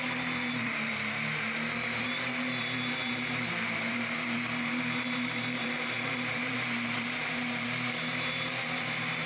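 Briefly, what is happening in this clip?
Electric motors and propellers of a Y6 coaxial multicopter (six rotors on three arms) in flight.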